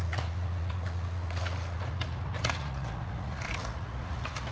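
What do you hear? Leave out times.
Skateboard wheels rolling on a concrete skatepark, a steady low drone, broken by many sharp clacks of boards popping and landing.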